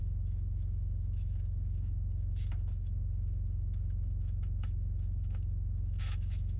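Steady low drone of a semi truck's idling diesel engine, with scattered rustles and light knocks of cardboard packing inserts being handled; the loudest rustle comes near the end.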